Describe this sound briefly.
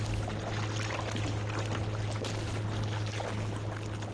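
Kayak paddling on calm water.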